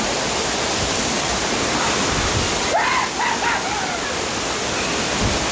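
Steady rush of a waterfall cascading over rock, with a brief high-pitched call about halfway through.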